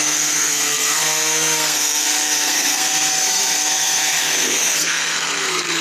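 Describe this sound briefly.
Corded angle grinder with a thin cut-off wheel slicing through rusted sheet steel in a pickup's cab corner. Its high whine dips and recovers several times as the wheel bites into the metal and eases off.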